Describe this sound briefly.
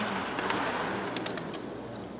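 Machine batting practice: several sharp cracks of a bat hitting pitched balls, irregularly spaced.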